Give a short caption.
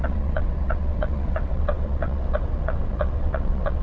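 Scania P410 truck heard from inside the cab.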